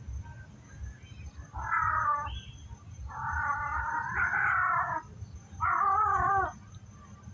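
Four drawn-out, wavering animal calls. The longest lasts about two seconds, and a shorter one comes near the end.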